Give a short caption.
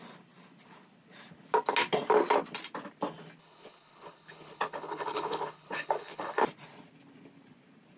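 Hands handling small wooden parts and hardware on a workbench.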